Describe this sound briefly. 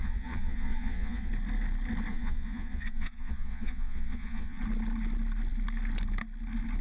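Loud, steady rolling noise of a mountain bike's knobby front tyre on a gravel dirt track, with the bike rattling over the surface, picked up by a camera mounted by the front wheel.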